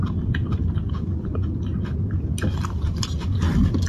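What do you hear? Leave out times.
A person eating soft rice and dal by hand: chewing and wet mouth sounds, with fingers squelching the food and scraping it across a steel plate, heard as many scattered short clicks over a steady low hum.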